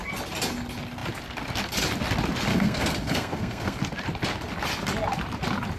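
Sheep hooves clattering and knocking on a slatted timber shed floor as the mob shuffles and moves, with irregular, uneven knocks throughout.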